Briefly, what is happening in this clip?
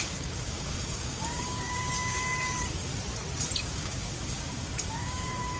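Young macaque crying.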